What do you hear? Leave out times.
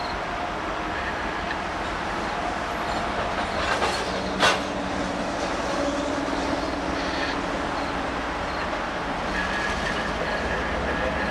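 Norfolk Southern diesel freight locomotive running as it rolls slowly past with its train, a steady loud engine rumble over wheel and car noise. Three sharp clanks stand out.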